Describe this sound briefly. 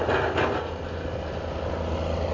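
Hyundai hydraulic excavator's diesel engine running steadily as it loads soil into a steel-bodied dump truck.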